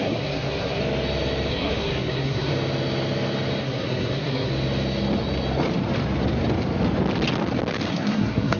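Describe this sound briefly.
Cabin noise of a small single-engine plane gliding in for a forced landing after engine failure: a steady drone of several fixed pitches.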